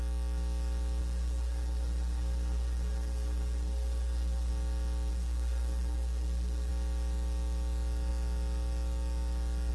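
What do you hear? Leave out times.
Steady electrical mains hum, a low drone with a ladder of higher overtones and faint hiss, unchanging throughout: the noise floor of a silent film's transfer, with no other sound.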